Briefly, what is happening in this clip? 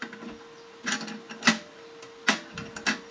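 Metal parts clinking and knocking against each other and the steel workbench as bolts, nuts and a threaded rod are fitted to a homemade angle-iron cut-off stand: scattered sharp clicks.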